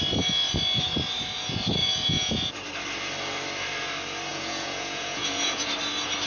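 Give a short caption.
Wagner cast iron cornbread pan ground against a spinning abrasive wheel, stripping it to bare metal.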